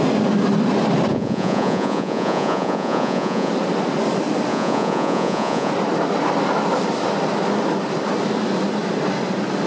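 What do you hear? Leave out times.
Suburban electric trains at a station platform.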